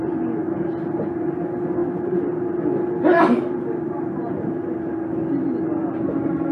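Tama Toshi Monorail 1000 series train running, heard from on board: a steady motor whine held on one pitch, with a short, sharp, loud sound about three seconds in. A second, lower tone joins near the end.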